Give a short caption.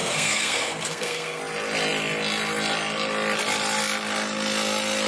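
Band saw running and cutting through the edge of a truck bumper: a steady motor hum with the rasp of the blade.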